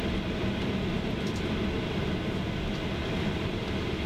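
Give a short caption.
Cabin noise of a Boeing 737-800 taxiing: the steady low rumble of its CFM56-7B jet engines at low thrust mixed with the wheels rolling over the taxiway.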